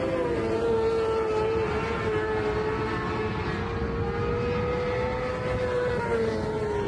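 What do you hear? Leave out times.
Several motorcycle-engined mini sprint cars lapping a dirt oval at high revs. Their engines make a steady, high, buzzing note that dips and rises slightly in pitch.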